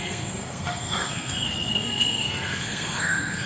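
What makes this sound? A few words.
bird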